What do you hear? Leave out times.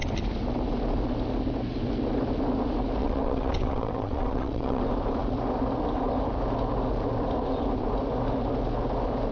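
Steady wind noise rumbling on the microphone of a moving camera, with a few short clicks scattered through.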